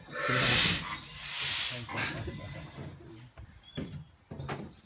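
Two loud hissing rushes, each just under a second long, then a few light knocks near the end.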